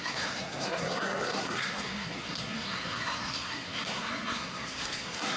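English bulldog puppies making small play noises as they tussle over toys, the loudest about a second in, with scattered short clicks and knocks.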